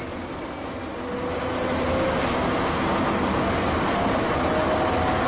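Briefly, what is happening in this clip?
San Francisco MUNI streetcar under way, its electric traction motors whining in a tone that rises steadily as it accelerates over a rumble of wheels and running noise.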